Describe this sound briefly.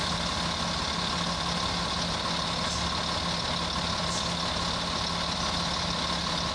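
Volvo D10A-245 six-cylinder diesel engine of a Volvo Olympian double-decker bus idling steadily.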